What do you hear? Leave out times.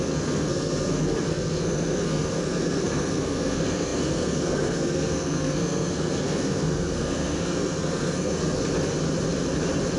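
Steady running noise inside the cab of an SGM Sprinter electric multiple unit travelling at speed: an even low rumble with a few faint steady tones.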